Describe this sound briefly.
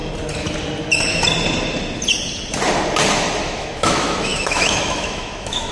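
Badminton rally in an echoing hall.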